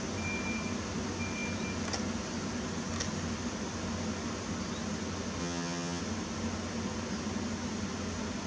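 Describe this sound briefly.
PKP EP07 electric locomotive standing at the platform with its auxiliary machinery running: a steady low hum.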